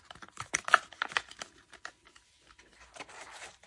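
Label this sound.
plastic pouch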